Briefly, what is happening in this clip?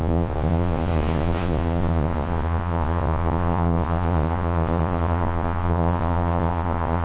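Steady road noise of a car driving, strongest low down.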